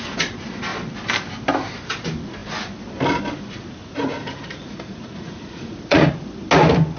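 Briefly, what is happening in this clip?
A hammer striking plywood boat stringer and bulkhead pieces to knock them into place.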